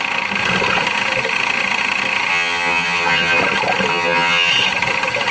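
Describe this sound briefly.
Scuba diver breathing through a regulator underwater.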